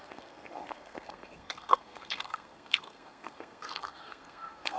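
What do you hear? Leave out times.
A man chewing mouthfuls of stir-fried pepper and meat strips (gochu japchae) and soft steamed buns, with many irregular mouth clicks and smacks.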